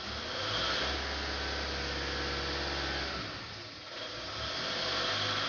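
A machine running: a steady low hum under a loud rushing noise with several steady tones in it. The low hum drops away about three seconds in.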